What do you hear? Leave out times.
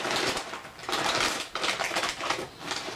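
Foil-lined Lay's potato chip bag crinkling and rustling as it is pulled open and a hand reaches in for a chip.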